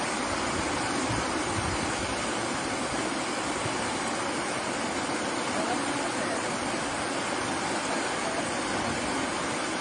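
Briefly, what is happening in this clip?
Steady rushing of flowing river water, with no breaks or distinct events.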